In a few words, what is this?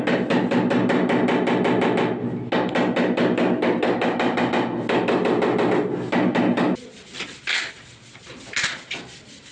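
tile vibrator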